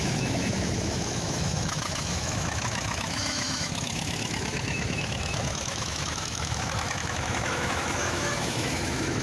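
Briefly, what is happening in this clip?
Engines of several old farm tractors running as the tractors drive slowly past one after another: a steady, low, pulsing chug.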